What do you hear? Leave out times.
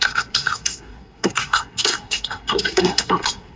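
Chopsticks and a plastic ladle-spoon clicking and tapping against each other and the pot as soup and noodles are scooped: a run of quick, irregular light clicks.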